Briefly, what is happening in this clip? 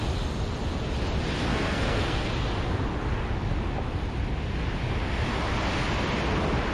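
Ocean surf breaking and washing up the beach: a steady rushing hiss that swells louder several times as waves wash in, with wind buffeting the microphone as a low rumble.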